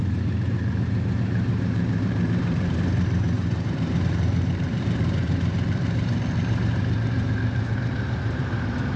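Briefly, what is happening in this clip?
Diesel locomotives running steadily with a low, even engine hum as a container freight train moves slowly along the line.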